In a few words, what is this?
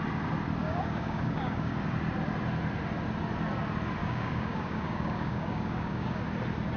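engine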